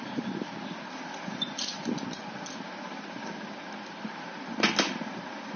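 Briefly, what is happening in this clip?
Light plastic clicks from handling a full-face motorcycle helmet and its visor.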